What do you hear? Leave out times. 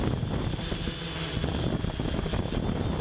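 Electric quadcopter motors and propellers whining, heard from the onboard camera, the pitch shifting up and down with throttle.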